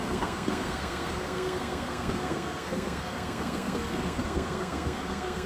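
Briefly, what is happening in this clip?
Steady hum and rumble of an electric cart in motion, with a faint steady whine.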